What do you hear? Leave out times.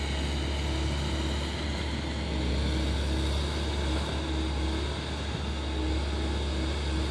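Diesel engine of a Komatsu tracked excavator running steadily under load as the boom and bucket work, a low hum with a faint tone that comes and goes as the hydraulics move.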